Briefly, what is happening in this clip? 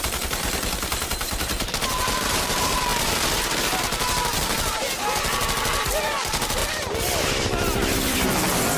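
Dense, continuous automatic gunfire: rifles and machine guns firing rapidly and overlapping, with no break.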